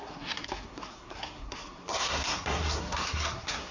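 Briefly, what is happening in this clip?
Paper and a backing board sliding and rubbing against each other and against an aluminium picture frame as the frame is assembled, in uneven hissing strokes.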